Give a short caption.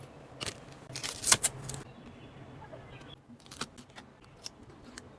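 Small scissors snipping through a thin clear plastic sheet: a run of short crisp snips, irregularly spaced.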